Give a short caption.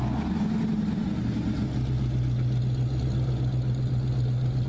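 Ford Crown Victoria's 4.6-litre V8 heard through its exhaust, rising in pitch and dropping back at shifts as the car accelerates along the street.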